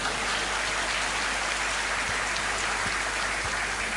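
Large seated audience applauding steadily.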